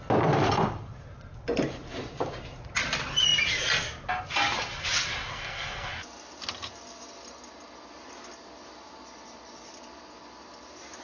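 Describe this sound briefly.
Belt grinder running with steel held against the moving belt, a steady hiss with a high whine, as the taper is ground into a hatchet's edge.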